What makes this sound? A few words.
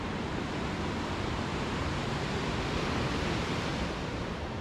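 ocean waves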